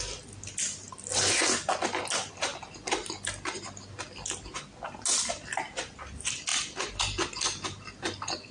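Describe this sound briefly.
Close-miked eating of rice and chicken curry by hand: wet chewing and lip smacking, with crunchy bites and sharp clicks coming at irregular intervals.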